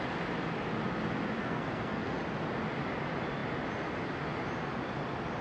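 Steady, continuous road-traffic noise with a low rumble.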